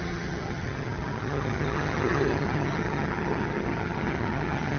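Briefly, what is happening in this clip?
Outdoor traffic noise.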